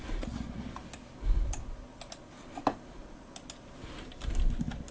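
Computer keyboard typing and mouse clicks: scattered light keystrokes and clicks. There are two dull low thumps, one about one and a half seconds in and one near the end.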